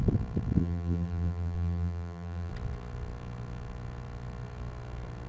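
Wind buffeting the microphone in low gusts that ease off about two seconds in, leaving a steady low hum.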